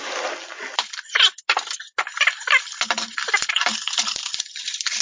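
Bubble wrap and foam packing being handled and pulled open: rapid rustling and crinkling with many sharp crackles and clicks.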